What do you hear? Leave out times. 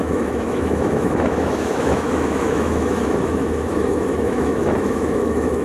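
Steady wind rush on a handlebar-mounted camera's microphone, with tyre and road noise from a road bicycle rolling along a paved highway shoulder.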